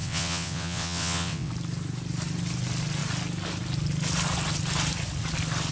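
Footsteps crunching and rustling through dry fallen leaves in an uneven rhythm, over a steady low rumble.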